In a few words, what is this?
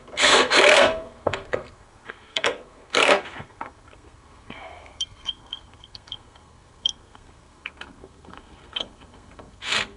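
impact wrench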